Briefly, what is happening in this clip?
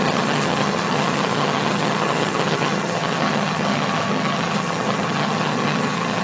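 Briggs & Stratton 26 HP twin-cylinder lawn tractor engine starting: a few short clicks.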